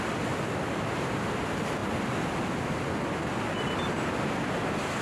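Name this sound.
ocean waves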